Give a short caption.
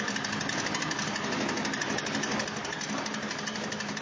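Motorized grinding mill running steadily, grinding roasted peanuts into paste, with a steady hum and a fast, even rattle.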